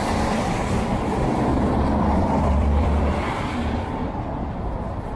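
A car driving past on a rain-soaked road, its tyres swishing on the wet asphalt over a low engine rumble. It grows loudest about two and a half seconds in and then fades away.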